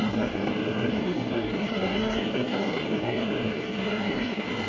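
Steady rumble and rush of a vehicle in motion, with faint high tones over it.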